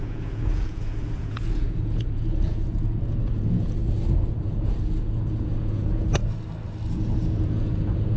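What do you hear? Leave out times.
Airport apron shuttle bus driving, heard from inside the cabin: a steady low engine and road rumble.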